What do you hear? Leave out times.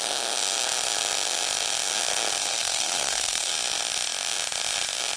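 Electric arc welding on quarter-inch steel plate: the arc crackles and hisses in three runs.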